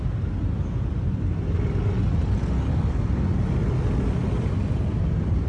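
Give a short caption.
Loud, steady road traffic noise: car and motorcycle engines and tyres in slow city traffic, with a heavy low rumble throughout.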